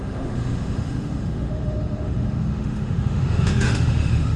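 Road traffic: a steady low motor-vehicle rumble that grows somewhat louder in the second half, with a few short clicks near the end.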